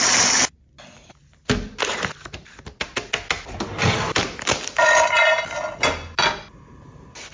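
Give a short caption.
A quick run of close-miked pancake-making sounds.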